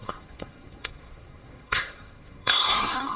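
A steel hammer striking a metal splitting wedge driven into a firewood log: three sharp clanging blows with a high metallic ring, the last the loudest and ringing on.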